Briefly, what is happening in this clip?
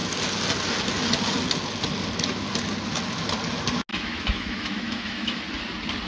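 OO gauge model freight train running along the track: a steady rumble and rattle of the wagon wheels, with fine clicks over the rail joints.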